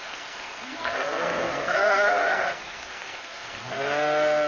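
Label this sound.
sheep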